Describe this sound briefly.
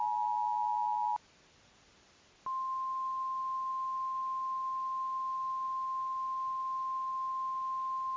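Emergency Alert System tones.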